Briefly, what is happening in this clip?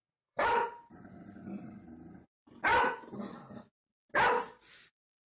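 Golden retriever barking at dogs on a television.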